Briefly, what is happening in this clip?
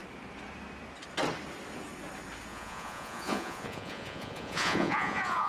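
Steady low hum of city traffic, with a few faint clicks.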